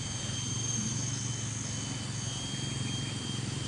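Steady chorus of insects trilling at several high pitches at once, over a low steady hum.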